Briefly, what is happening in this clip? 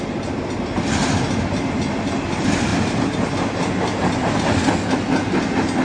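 Union Pacific diesel freight locomotive sounding its chime air horn as it approaches.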